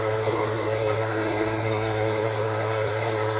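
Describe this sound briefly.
Electric motor of an automatic self-cleaning litter box running its cleaning cycle, turning the globe.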